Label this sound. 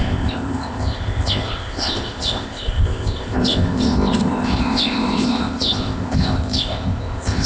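bird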